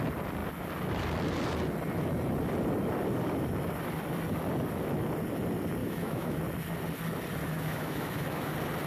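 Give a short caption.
Multirotor drone's motors and propellers humming steadily in flight, picked up by the camera it carries.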